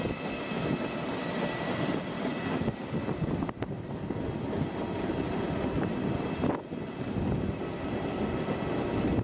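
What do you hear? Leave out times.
Koops bulb harvester running in the field, a steady dense clatter of its conveyors and sieves carrying tulip bulbs and clay, with a faint steady high whine over it.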